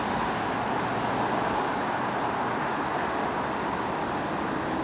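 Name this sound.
traffic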